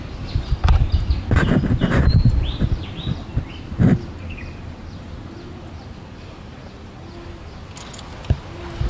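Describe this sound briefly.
Handling noise in an engine bay.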